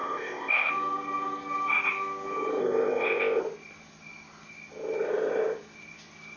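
Frogs croaking: short calls repeat about every second and a quarter, then come two longer, lower croaks, one near the middle and one later on. A faint steady high whine runs underneath.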